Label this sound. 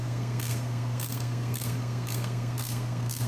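ratchet wrench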